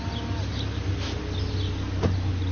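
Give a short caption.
Rural outdoor ambience: birds chirping over and over, with a few lower curved calls, over a steady low hum.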